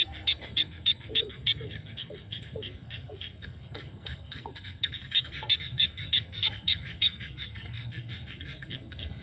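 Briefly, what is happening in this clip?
A chorus of frogs calling.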